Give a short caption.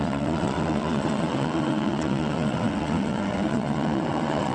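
Kubota SVL75-2 compact track loader's 74.3 hp Kubota diesel engine running at a steady pitch while the machine drives and turns on its rubber tracks.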